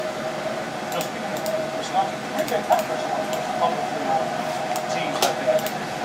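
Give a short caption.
Scattered computer mouse clicks and keyboard keystrokes while text is selected, copied and pasted, over a faint steady hum.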